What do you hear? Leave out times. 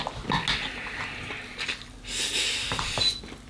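Mukbang eating sounds: a metal fork clicking and scraping against a lobster shell as noodles are twirled, with noodles being slurped and chewed.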